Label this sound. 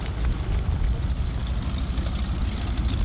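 aircraft engine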